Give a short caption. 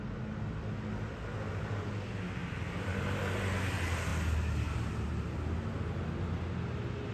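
Road traffic.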